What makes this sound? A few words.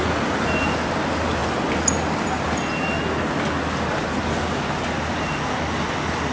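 traffic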